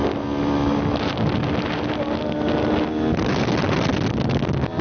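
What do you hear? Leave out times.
Motorcycle engine running under way.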